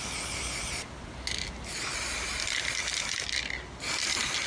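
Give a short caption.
Aerosol spray-paint can spraying in about five long bursts with brief pauses between them.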